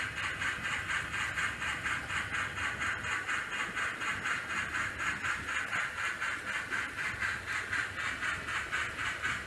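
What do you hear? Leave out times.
Onboard sound decoder of an N scale Union Pacific Challenger steam locomotive model, playing a steady, quick, even steam chuff with hiss through its small speaker as the model runs.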